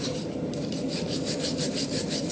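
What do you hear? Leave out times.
Hand wire brush with steel bristles scrubbed back and forth over a forged steel animal head, the final cleanup after the chisel work.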